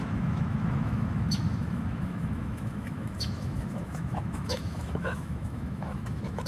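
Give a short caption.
Wind rumbling on the microphone.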